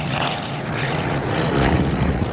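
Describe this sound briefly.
Several racing quad bikes (ATVs) running on a dirt motocross track, a steady engine drone from the pack.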